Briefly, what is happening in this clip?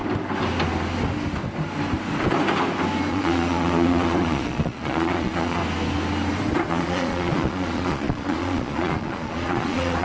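Blustery wind buffeting the microphone, heard as a dense, irregular crackling, over the steady low drone of tracked hydraulic excavators working.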